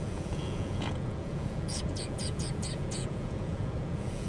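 Loaded CSX coal train's hopper cars rolling past, heard from inside a car as a steady low rumble. About two seconds in comes a quick run of six short hisses.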